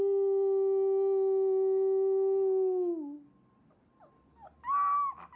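A long, steady, low howl that sags and dies away about three seconds in. After a short pause come two shorter, higher howls from a husky puppy.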